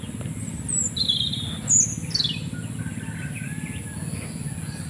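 Several short bird chirps, about one to two and a half seconds in, one call falling in pitch, over a faint steady high-pitched drone and low background hum.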